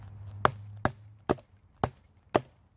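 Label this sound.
wood chopping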